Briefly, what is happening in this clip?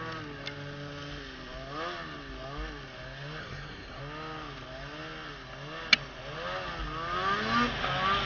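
Ski-Doo Summit Burton 800 E-TEC snowmobile's two-stroke twin engine running under way, its pitch rising and falling with the throttle.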